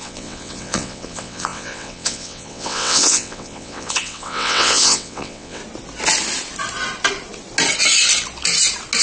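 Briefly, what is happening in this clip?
Metal spoon scraping and clinking against a ceramic plate, gathering up the last of the satay sauce.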